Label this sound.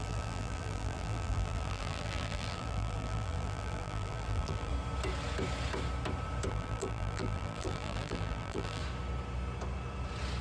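brake caliper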